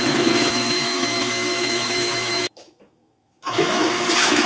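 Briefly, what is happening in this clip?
Small electric water pump running steadily under an automatic pump controller, with water rushing through a recirculation loop of pipework: a steady machine hum with a few constant tones over a water-flow hiss.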